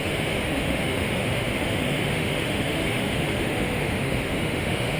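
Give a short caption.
A creek waterfall, its whitewater rushing steadily.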